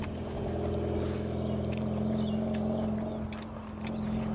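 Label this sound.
boat engine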